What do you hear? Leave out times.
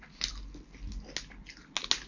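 Close-miked eating of boiled crab: irregular sharp cracks and snaps of crab shell being broken apart by hand, mixed with chewing and wet mouth sounds.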